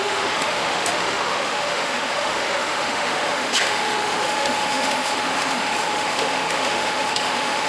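Steady hiss of water running through trout hatchery troughs, with a faint steady tone under it. A sharp click about three and a half seconds in, then a few light ticks.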